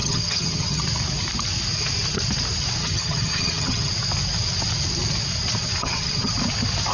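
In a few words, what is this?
monkey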